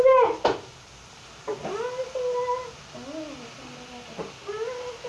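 A girl's voice holding a few short, steady notes between spoken sounds, with a few light clicks of a metal fork against a frying pan.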